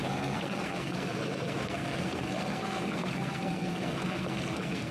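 Water trickling and lapping against a kayak hull on the move, with a faint, steady, slightly wavering whine underneath and a few small ticks.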